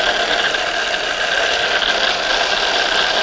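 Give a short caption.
Electric mini food chopper running steadily with an even motor whir, blitzing a wet curry paste of chillies, shallots, lemongrass and garlic.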